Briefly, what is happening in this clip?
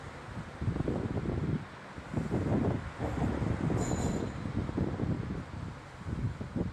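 Wind buffeting the microphone in irregular low gusts over a steady outdoor rush.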